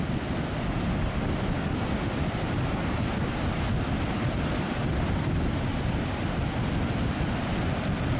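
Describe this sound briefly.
Rough storm surf breaking continuously on a sandy beach, mixed with strong wind buffeting the microphone in a steady low rumble.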